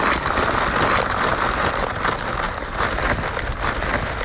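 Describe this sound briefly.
Thin plastic carrier bag crinkling and rustling as it is handled and pulled open by hand, a continuous rustle with many small crackles.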